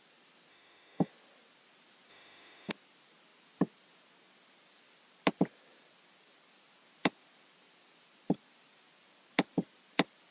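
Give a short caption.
Computer mouse button clicking.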